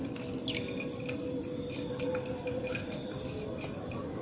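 Metal spoon stirring hailstones in a ceramic mug of tea: faint, irregular clinks of spoon and ice against the mug, with one louder clink about two seconds in.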